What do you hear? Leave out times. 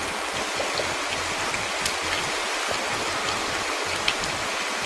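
Steady rain falling, with scattered individual drops ticking.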